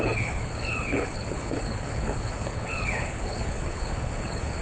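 Insects chirping in a steady, even rhythm, with a bird's short falling whistled call three times. Now and then there is the soft crunch of a puffed corn snack being chewed.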